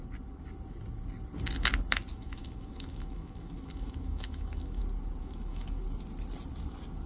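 Crisp garlic toast being torn apart by hand: faint crackling of the toasted crust, with a louder crunchy tear about one and a half seconds in.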